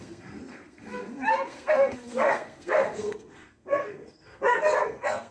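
Dog barking and whining in a run of short calls, with a lull in the middle before more calls near the end.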